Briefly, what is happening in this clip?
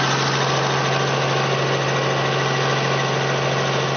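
Helicopter in flight, heard from inside the cabin: a steady engine and rotor drone with a constant low hum.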